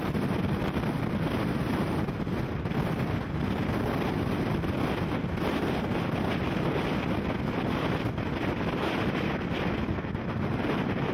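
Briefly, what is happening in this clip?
Strong wind buffeting the microphone.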